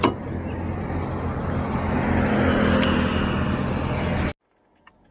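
Roadside highway traffic: the rushing noise of passing vehicles swells to a peak about three seconds in, with one sharp click near the start. The sound cuts off abruptly to near silence near the end.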